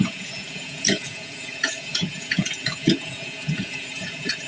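Tap water running steadily into a stainless steel sink while a raw tongue is rubbed and turned under the stream, with irregular wet slaps and small knocks against the sink.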